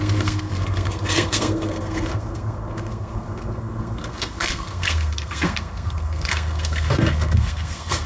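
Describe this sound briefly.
Shovel scraping and knocking as loose dirt is dug out of a water shut-off box and tipped into a wheelbarrow, with a handful of sharp knocks scattered through, over a steady low hum.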